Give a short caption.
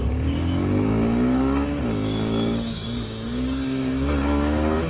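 Suzuki Gixxer SF 250's single-cylinder engine accelerating hard from a standstill through the gears.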